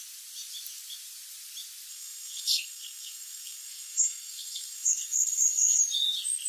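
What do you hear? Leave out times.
Small songbirds chirping.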